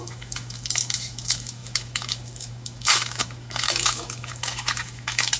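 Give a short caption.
Foil Pokémon card booster pack wrapper being torn open and crinkled: irregular crackling.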